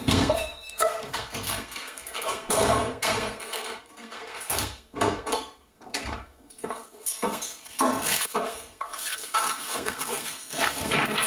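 Rustling and knocking handling noise from a camera carried against clothing as its wearer moves, with scattered clicks and clunks.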